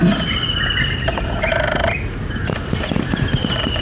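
Birds calling, with high trilled chirps and a short rapid rattling call about two seconds in. Several light sharp taps come in the second half, as hands press a heavy metal lid down onto a dough-sealed cooking pot.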